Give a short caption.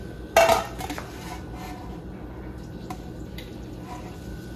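Stainless steel pots and utensils clanking and clinking against each other on a stovetop.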